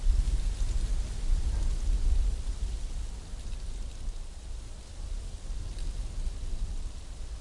Atkočiškės, Lithuania, watcing eclipse of the sun - watcing eclipse of the sun
20 March 2015, ~12:00